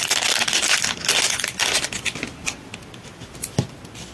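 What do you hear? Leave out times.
Plastic wrapper of a Nut&Go nut bar crinkling and tearing as it is handled and opened by hand, a dense run of small crackles.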